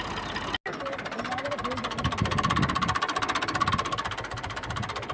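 An engine running with a rapid, even knock, with voices over it. The sound drops out completely for an instant a little under a second in.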